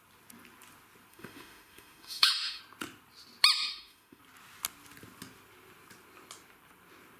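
Red rubber squeaky ball squeezed by hand, giving two short, loud squeaks a little over a second apart, with faint soft clicks and rustles around them.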